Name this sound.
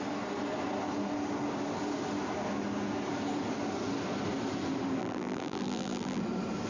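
train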